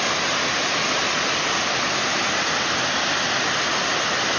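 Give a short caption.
Tall multi-tiered waterfall pouring down a rock face: a steady, even rush of falling water.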